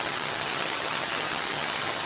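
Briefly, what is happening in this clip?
Artificial waterfalls pouring into a rock grotto pool: a loud, steady rush of falling water.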